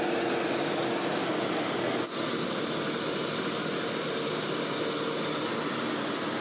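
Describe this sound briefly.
New Holland combine harvester running steadily while cutting lodged rice: a continuous engine and machinery drone with a few steady whining tones.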